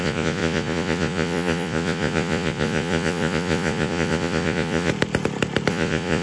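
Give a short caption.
Ported Homelite Super XL-925, an 82cc two-stroke chainsaw, idling steadily through its new muffler with an even, regular firing beat.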